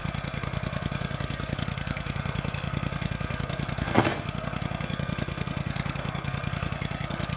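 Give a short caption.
Wood-Mizer portable sawmill's gas engine idling.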